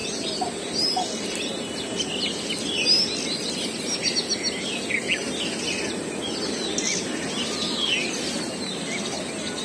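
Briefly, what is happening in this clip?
Many birds chirping and calling in quick short notes over a steady outdoor background hiss.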